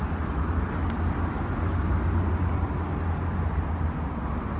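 Steady low rumble of motor traffic, with no single event standing out.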